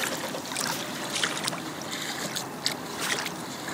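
Small waves lapping and splashing at the water's edge in short, irregular splashes, with a faint low steady hum underneath.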